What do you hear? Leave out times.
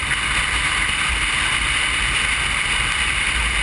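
Motorcycle riding at road speed: wind rushing over the microphone of a bike-mounted camera, with the engine running steadily underneath.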